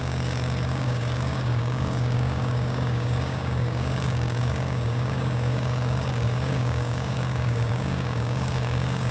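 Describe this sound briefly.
Drag race cars' high-powered engines idling, loud and steady.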